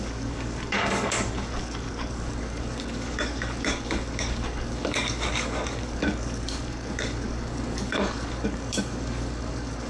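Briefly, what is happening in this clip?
Knife and fork clinking and scraping on a plate while cutting up a breaded chicken cutlet.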